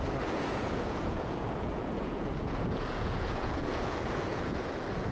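Sea surf washing and breaking over rocks at the shoreline, a steady rushing noise, with wind buffeting the microphone.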